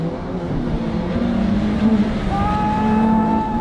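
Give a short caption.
Rally car engine running hard at speed.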